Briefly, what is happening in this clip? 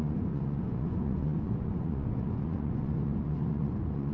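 Steady cabin noise of an Airbus A350-1000 airliner in flight, heard from an economy window seat: an even, unchanging low rumble of airflow and engines, with a faint steady high hum.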